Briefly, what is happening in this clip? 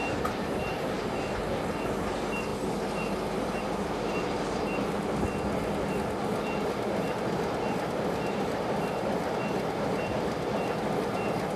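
Heidelberg Speedmaster sheet-fed offset printing press running, a steady loud mechanical clatter with a faint regular ticking.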